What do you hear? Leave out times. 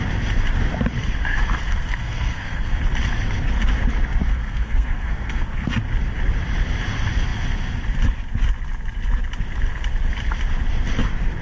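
Mountain bike descending a rocky singletrack: tyres crunching over loose stones and the bike rattling over the bumps, with wind buffeting the action camera's microphone.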